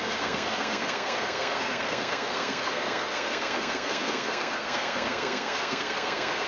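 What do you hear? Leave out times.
Freight cars of a long train rolling past at speed: a steady rumble with the clickety-clack of wheels over rail joints.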